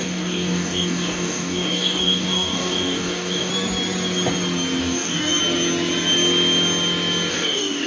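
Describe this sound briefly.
Henry vacuum cleaner running with a TurboCat EX air-driven turbo head attached: a steady high whine.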